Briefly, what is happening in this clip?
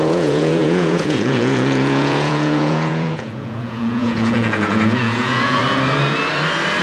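Rally cars driven hard one after another, among them a Peugeot 208 and Mitsubishi Lancer Evolutions with turbocharged four-cylinder engines: engines climbing in pitch under full throttle and dropping at each gear change or lift for a bend.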